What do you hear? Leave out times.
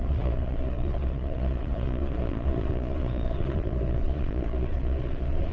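Steady rushing wind and rolling noise from a bicycle riding along a paved bike path, heavy in the low end.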